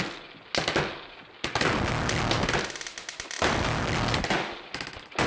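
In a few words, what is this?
percussion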